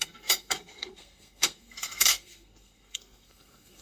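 Knife and fork clinking against a plate while eating: a quick string of sharp clinks over the first two and a half seconds, then one more near the end.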